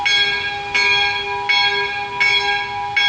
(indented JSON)
{
  "title": "Longsdorf, Tandel, Luxemburg - Longsdorf, Ermitage, bells",
  "date": "2012-08-07 12:00:00",
  "description": "An der Longsdorfer Ermitage an einem windigen Sommer Tag. Der Klang der 12 Uhr Glocken.Im Hintergrund Kinderstimmen.\nAt the Longsdorf Ermitage on windy summer day. The sound of the 12 o clock bells. In the background voices of childen.",
  "latitude": "49.90",
  "longitude": "6.21",
  "altitude": "303",
  "timezone": "Europe/Luxembourg"
}